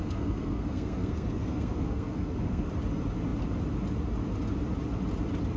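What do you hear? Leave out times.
Steady cabin noise inside an Airbus A319 airliner: an even, low rumble of engines and airflow with no change in level.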